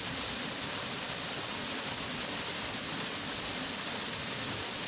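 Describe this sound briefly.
Steady rushing of water falling down a small waterfall on a mountain stream.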